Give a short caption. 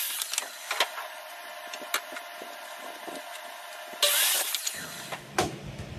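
Workshop sounds.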